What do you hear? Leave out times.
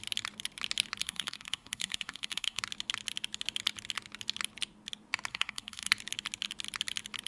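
Continuous fast typing on a TGR x Singa Unikorn mechanical keyboard with a brass plate, lubed 43 Studio Toy switches and GMK keycaps: a dense, irregular stream of key clacks.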